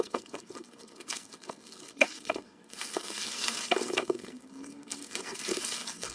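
A bread knife sawing through a sandwich of sliced bread, ham and cheese, with disposable plastic gloves crinkling as the hands hold and part it. Faint scattered crackles, then a longer rustle from about halfway.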